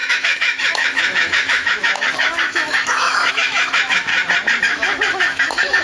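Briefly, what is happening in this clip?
Laughing kookaburra giving its laughing call: a long, loud, unbroken run of rapid chuckling notes that sounds like human laughter.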